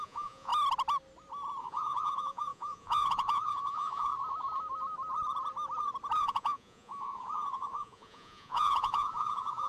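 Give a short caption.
Zebra dove (perkutut) cooing loudly.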